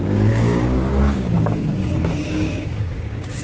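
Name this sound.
vehicle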